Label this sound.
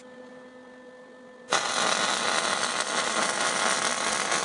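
welder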